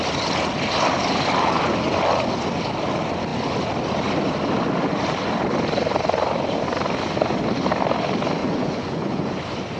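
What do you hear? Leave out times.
Eurocopter EC225 Super Puma helicopter hovering low.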